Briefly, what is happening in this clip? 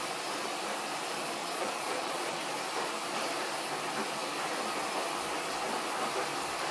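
Haier HW80-B14979 front-loading washing machine taking in water.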